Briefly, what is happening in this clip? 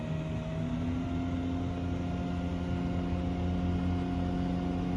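Cummins ISB diesel engine of a rear-loader garbage truck idling steadily.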